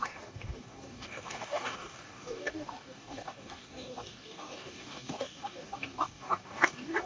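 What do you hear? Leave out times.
A flock of ducks on a pond quacking and calling, in short irregular calls that overlap.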